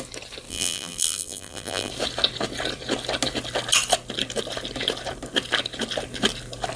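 Close-miked chewing: soft wet mouth sounds and small clicks, with two sharper crunches, one about a second in and one about four seconds in, over a steady low hum.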